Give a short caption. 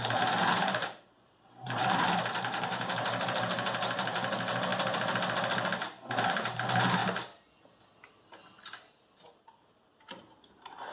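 Domestic electric sewing machine stitching in six short runs.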